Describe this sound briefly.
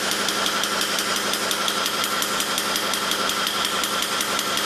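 A steady machine hum.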